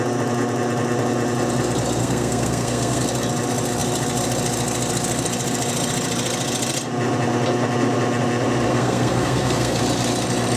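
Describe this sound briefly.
Homemade wood lathe running, with a steady motor hum under the scraping noise of a scraper cutting across the face of a spinning wooden bowl blank. The sound starts abruptly just after the opening, and the cutting noise eases for a moment a few times as the tool is shifted.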